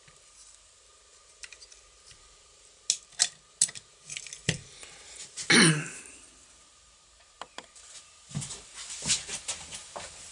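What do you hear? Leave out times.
Scattered clicks and clinks of the metal parts of a garage-door lock being handled and fitted.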